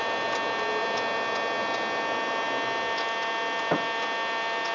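Cockpit noise of a Boeing 737-500 on approach: a steady rush of airflow and engine noise with a steady whine of several tones over it. A single sharp click about four seconds in.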